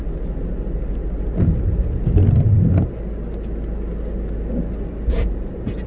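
Car running, heard from inside the cabin as a steady low rumble, with a few short knocks and rattles.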